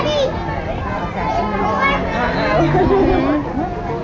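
Overlapping voices of spectators, children among them, talking and calling out at a youth baseball game.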